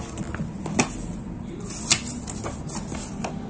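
Paper rustling and crackling as a folded instruction leaflet and a paper card are handled, with sharp crackles about one second and about two seconds in.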